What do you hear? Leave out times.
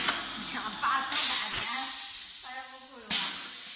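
Pneumatic piston paste filler cycling.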